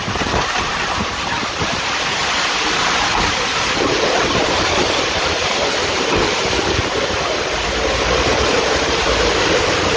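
Heavy rain pouring down in a storm, with strong wind gusting on the microphone. A few sharp knocks stand out, the loudest about six and a half seconds in, and a steady low hum comes in about halfway.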